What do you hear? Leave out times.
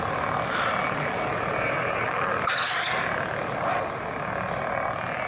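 Outdoor evening ambience: a steady rushing noise that slowly fades, with faint, evenly repeated high chirping like insects.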